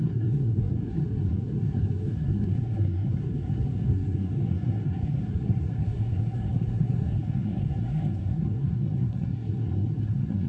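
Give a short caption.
Boeing 747 turbofan engines at takeoff thrust heard from inside the cabin during the takeoff roll and liftoff: a loud, steady low rumble with a fan whine held at a steady pitch.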